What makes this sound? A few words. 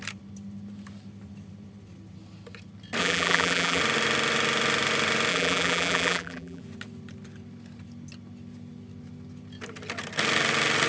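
sewing machine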